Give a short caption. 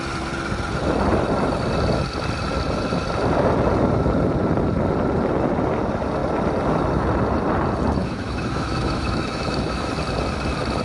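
80cc motorized bike engine running steadily under way.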